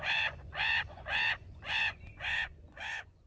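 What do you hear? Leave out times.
Gull colony calling in a dense, continuous clamour.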